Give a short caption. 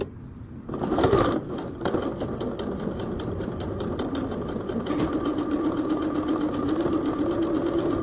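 Bernette sewing machine stitching a folded canvas hem.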